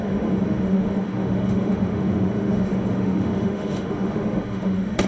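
Steady hum of a window air-conditioning unit with one low steady tone, while a kitchen knife cuts into a small hot pepper held in the hand: a few faint ticks, then two sharp clicks close together near the end.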